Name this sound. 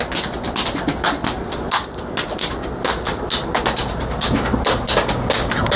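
clicks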